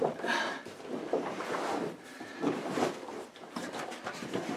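Deflated Itiwit X500 inflatable kayak being unfolded and handled: its heavy fabric hull rustles and scuffs irregularly, with a few soft knocks.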